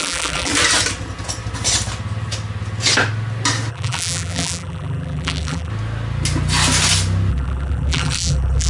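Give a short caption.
Metal kitchen tongs clicking and clattering as baked calzones are lifted off a metal baking tray onto a wooden chopping board.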